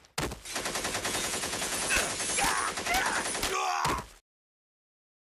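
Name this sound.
gunfire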